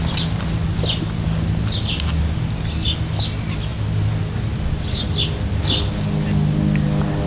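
Birds chirping repeatedly, short high chirps every half second or so, over a steady low hum; a few steady tones join in near the end.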